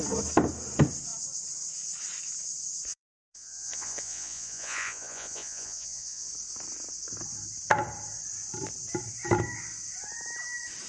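Steady high-pitched insect chorus, with a few sharp knocks over it and short calls near the end. The sound cuts out briefly about three seconds in.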